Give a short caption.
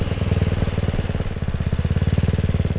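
2022 CCM Spitfire Six's 600cc single-cylinder engine running through its baffled twin exhausts.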